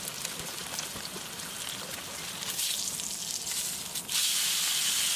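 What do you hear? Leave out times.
A thick dry-aged bone-in steak sizzling in a hot stainless steel frying pan as it sears in its own fat.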